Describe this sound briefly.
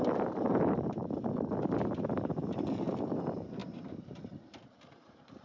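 Electric Crazy Cart drift kart being driven and drifted on concrete: wheels and casters rolling and scrubbing across the pavement, swelling and fading as the kart speeds up, slides and slows.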